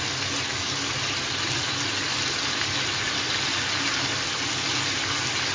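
Thick rendang sauce with chicken gizzards and tempeh sizzling and bubbling in a frying pan over low heat as a spatula stirs it: a steady hiss with a low hum underneath.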